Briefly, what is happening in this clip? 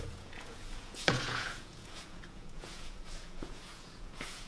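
Plastic basins being set down on wooden tables: several separate knocks and thunks.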